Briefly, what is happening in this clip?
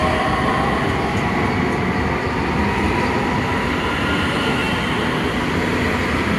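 DB class 442 Bombardier Talent 2 electric multiple unit rolling past along the platform. Its running noise is loud and steady and grows a little louder as it passes.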